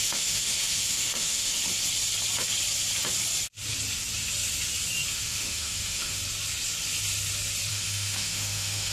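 Salted peda fish frying in hot oil in a wok: a steady sizzle with a few faint taps. The sound cuts out for a moment just under three and a half seconds in, then the sizzle resumes.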